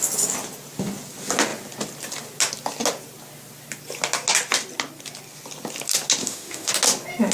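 Letter tiles being picked up and set down on a board: a run of irregular sharp clicks and taps, with some rustling.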